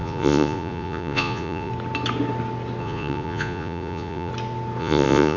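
Spoon clinking lightly against a soup bowl as chowder is scooped and eaten, a few scattered clinks with a busier cluster of clinks and mouth sounds near the end. A steady faint hum runs underneath.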